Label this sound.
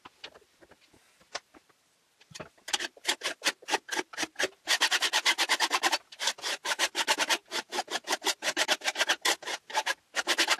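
wood scraping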